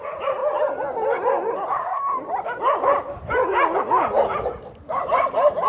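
A pack of street dogs yelping and barking over one another while they play and scuffle, in three bouts with short breaks about three and five seconds in.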